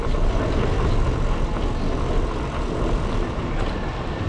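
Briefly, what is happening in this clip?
Wind buffeting the microphone of a camera carried on a moving bicycle: a steady low rumble, with a couple of faint clicks.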